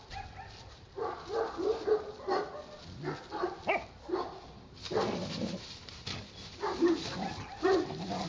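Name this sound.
puppy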